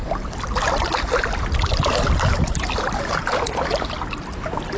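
Water splashing and trickling close by in many small, irregular splashes and drips, busiest around the middle.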